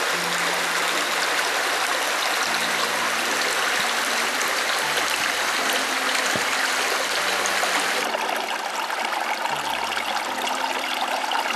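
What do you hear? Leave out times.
Shallow stream running over stones, a steady rushing and babbling of water.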